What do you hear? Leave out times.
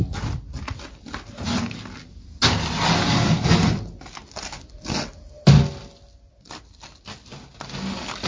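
Irregular knocks, scrapes and crunching as a metal wheelbarrow and a crusted old tub are handled and set down among snow and boards.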